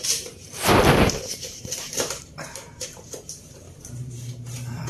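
Cardboard Kinder Surprise Maxi box being handled and pulled open: rustling, scraping and small clicks of the cardboard, with one loud burst about a second in. A low steady hum comes in near the end.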